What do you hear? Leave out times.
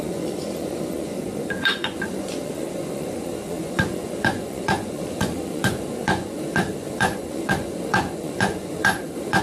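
Hand hammer striking a red-hot 3/16-inch round bar on the anvil face.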